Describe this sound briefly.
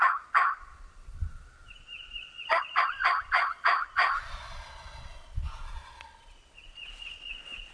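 Turkey calling.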